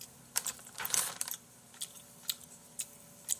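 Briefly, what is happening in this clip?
Eating sounds: scattered light clicks and clinks of a metal spoon against dishes, with a few short, louder scuffs.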